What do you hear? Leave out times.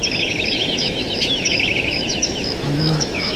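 Small birds chirping in a dense, continuous chorus of quick, high twittering calls.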